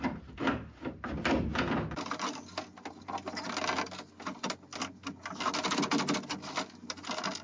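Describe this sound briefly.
Window winder mechanism being wiggled off its runners inside a Mini Cooper S Mk3's steel door: metal clicks, knocks and scraping rattles.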